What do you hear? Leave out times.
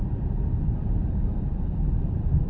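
Car driving at highway speed, heard from inside the cabin: a steady low rumble of tyre and engine noise.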